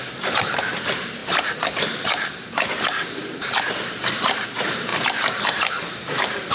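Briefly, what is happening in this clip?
Production-line machinery in a kimchi factory clattering and rattling without pause, a dense run of rapid clicks.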